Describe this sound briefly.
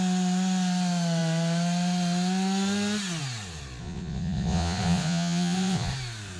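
Two-stroke chainsaw bucking a hardwood log at full throttle, the engine pitch sagging slightly under load.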